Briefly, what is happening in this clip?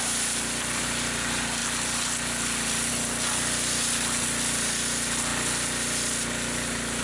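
Small engine-driven water pump running steadily.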